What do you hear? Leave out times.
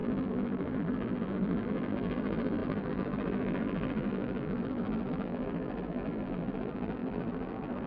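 Steam locomotive R761, a 4-6-4 Hudson, heard approaching from a distance.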